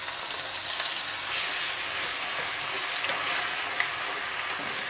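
Ginger-garlic paste sizzling in hot desi ghee in a wok as it fries, stirred with a wooden spatula. A steady hiss that swells for a second or two about one and a half seconds in.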